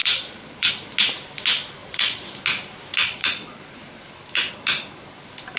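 Gedore fine-tooth ratchet wrench turned slowly by hand, its pawl clicking over the teeth one click at a time, about two crisp clicks a second with a short pause about three and a half seconds in. The clicks are being counted to find the tooth count: 19 per quarter turn, a 76-tooth ratchet.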